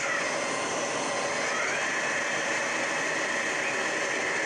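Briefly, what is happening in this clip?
Boring/milling machine starts up, its spindle speeding up with a rising whine.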